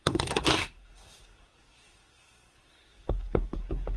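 A burst of plastic clatter about a third of a second in as a hinged plastic ink pad case is set down and opened, then a quick run of sharp taps near the end as a clear acrylic stamp block is pressed repeatedly onto the ink pad to ink it.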